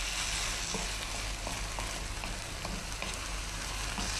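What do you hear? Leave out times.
Chicken, broccoli and onion sizzling in a non-stick frying pan in a soy and oyster sauce with a splash of water, stirred with a wooden spatula that taps lightly against the pan now and then.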